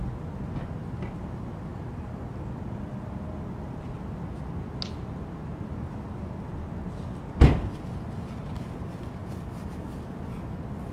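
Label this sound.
background rumble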